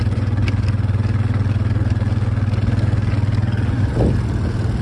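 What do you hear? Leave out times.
ATV engine running steadily at low speed, with a constant low hum.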